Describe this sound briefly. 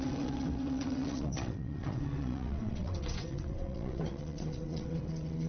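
McNeilus rear-loader packer running a compaction cycle: the hydraulics and the truck's engine make a steady whine under load as the sweep and slide panels drag garbage out of the hopper.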